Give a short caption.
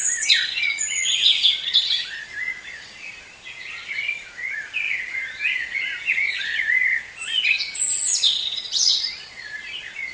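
Several birds chirping and singing, many short overlapping calls that come in clusters with quieter gaps between.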